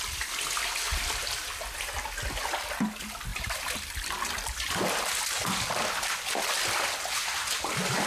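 Water poured from a plastic bucket splashing into a concrete tank, then a paddle sweeping through the spirulina culture in repeated splashing strokes from about halfway through.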